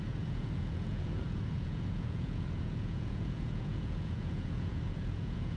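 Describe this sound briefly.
Sport motorcycles idling steadily while they wait.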